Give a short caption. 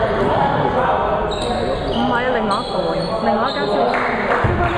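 Basketball bouncing on a hardwood gym floor during play, mixed with the players' and spectators' voices and shouts echoing in the hall.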